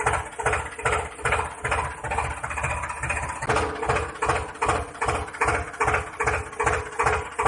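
Tractor engine idling with a steady chugging beat of about three pulses a second.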